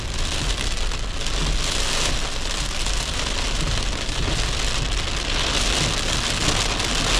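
Heavy rain drumming on a car's windshield and roof, heard from inside the cabin, over a low steady rumble of the moving car.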